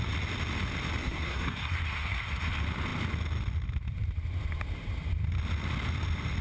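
Steady engine drone of a biplane jump aircraft in flight, with loud wind rushing past its open door, briefly dipping a few times.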